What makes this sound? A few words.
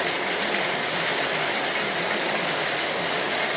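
rushing water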